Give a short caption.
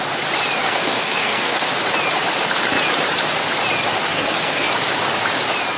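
Heavy rain pouring steadily on leafy trees, an even hiss of falling water.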